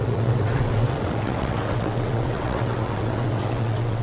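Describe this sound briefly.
Steady low hum of heavy machinery at a steel plant, shifting in pitch and level several times.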